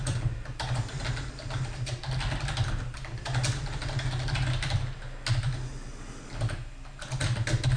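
Computer keyboard typing: a run of faint, irregular keystrokes with a couple of brief pauses.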